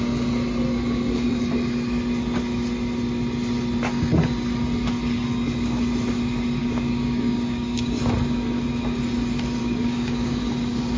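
Steady electrical hum, one low even tone, with a few faint taps and a soft knock about four seconds in from old comic books being handled on a table.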